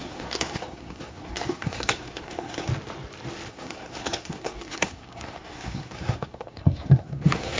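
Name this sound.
bubble wrap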